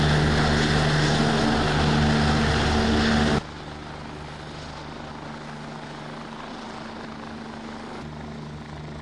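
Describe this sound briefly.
Helicopter hovering, its rotor and engine running steadily.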